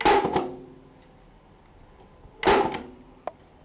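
Two loud, sharp metallic strikes about two and a half seconds apart, each with a short ringing tail, followed by a light tick: fasteners being driven into the plywood of a rabbit nesting box.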